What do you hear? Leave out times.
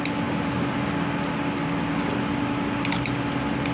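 Computer mouse button clicking.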